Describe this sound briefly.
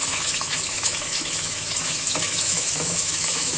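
Sliced onions sizzling in hot oil in a pressure cooker, stirred with a wooden spoon that knocks lightly against the pot now and then.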